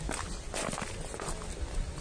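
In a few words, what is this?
footsteps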